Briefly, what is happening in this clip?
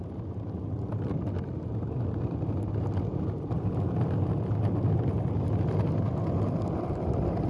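Skateboard with Powell Dragon Formula urethane wheels rolling over rough, coarse asphalt: a steady gritty rumble that builds slowly.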